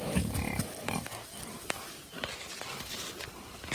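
A yak bull gives a low call in about the first second. After it come a few faint scattered clicks.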